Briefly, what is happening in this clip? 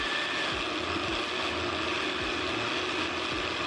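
Countertop blender with a glass jar running steadily, puréeing chipotle peppers, onion, spices and water into a marinade.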